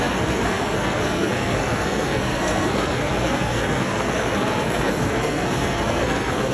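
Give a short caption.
Steady rain falling on rainforest foliage, a continuous even hiss.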